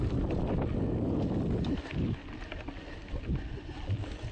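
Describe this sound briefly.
Wind buffeting the camera's microphone over the rattle and crunch of a Specialized Rockhopper 29er mountain bike rolling fast over a dirt trail, with many small knocks and clatters. The loudness surges and drops as the bike speeds up and slows.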